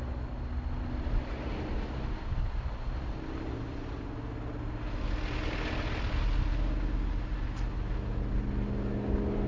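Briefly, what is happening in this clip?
Piston engine of a vintage biplane flying overhead: a steady drone whose pitch drifts slowly.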